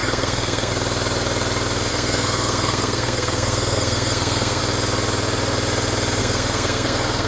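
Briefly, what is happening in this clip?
Norwood LM29 band sawmill's engine running steadily at an even pitch while the band blade cuts along a log.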